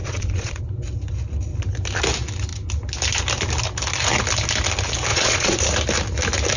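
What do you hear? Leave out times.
Packaging crinkling and rustling as packs of scrapbook envelopes are handled and unwrapped.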